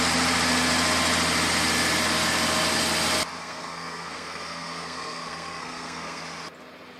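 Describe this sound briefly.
Diesel engine of a tracked snow groomer running steadily as it works the slope, with a low engine hum.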